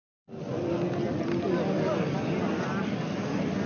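Dense crowd babble: many voices talking and calling at once, starting abruptly about half a second in and holding steady.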